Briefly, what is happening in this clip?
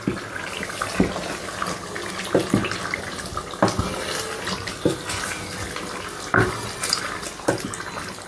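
A wooden spoon stirring a thick tomato stew in a pot, making wet, sloppy sounds.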